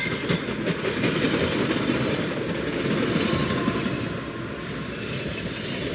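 Train running on rails: a steady rumble of carriage wheels on track.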